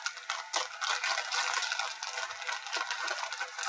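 Condom wrappers and packets crinkling and rustling as they are rummaged through by hand: a dense, irregular run of small crackles.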